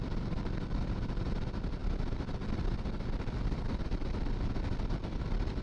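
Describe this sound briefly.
Motorcycle engine running steadily while riding, over a continuous rush of noise.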